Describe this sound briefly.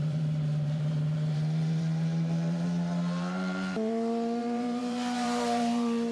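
Sport motorcycle engines running hard under acceleration, their pitch climbing steadily with a few sudden jumps.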